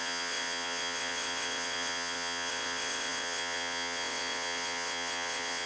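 Tork Craft 20V brushless cordless angle grinder running free at full speed, about 8,000 rpm. It makes a steady high whine with a rush of air from the spinning disc.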